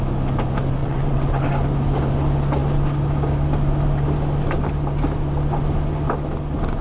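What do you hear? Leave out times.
Holden Rodeo ute's engine and tyres heard from inside the cab while driving slowly.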